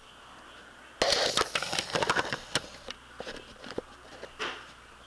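Camera handling noise: a dense burst of rustling and knocking about a second in while the camera is moved and set down, then scattered sharp clicks.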